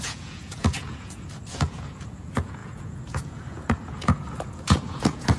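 Basketball dribbled on a hard court: sharp bounces every half second or so, coming quicker in the second half, with a short squeak near the end.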